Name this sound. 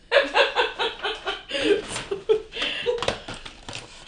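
kitchen cabinets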